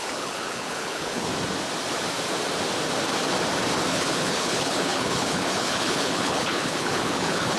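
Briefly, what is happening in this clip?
Hurricane-force wind and driving rain in a hurricane eyewall, a loud, continuous rushing that swells and eases with the gusts.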